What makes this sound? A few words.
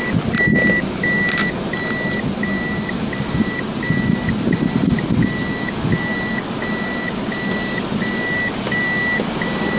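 reversing beeper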